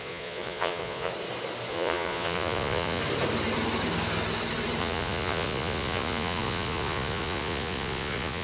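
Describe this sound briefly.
Hokuriku Railroad 7000-series electric train arriving, growing steadily louder as it approaches, with sharp clicks of its wheels over rail joints.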